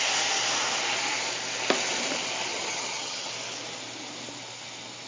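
Liquid poured into a hot skillet to deglaze it after searing shrimp, sizzling and hissing loudly in a burst of steam, then fading gradually as the pan cools under the liquid. A single short knock about two seconds in.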